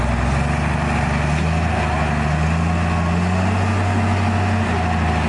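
Diesel engine of a Komatsu D58E crawler bulldozer running steadily at working speed, its pitch rising and falling slightly.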